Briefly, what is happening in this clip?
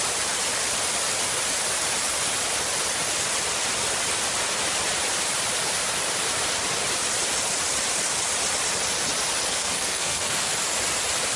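Steady, loud hiss of a steam jet from the steam gun of an LPG-fired mobile steam car wash machine, directed at a car wheel.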